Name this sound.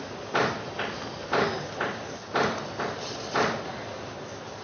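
cloth wiping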